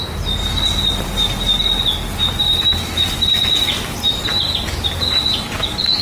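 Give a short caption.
Songbird singing: a few short, high, falling phrases.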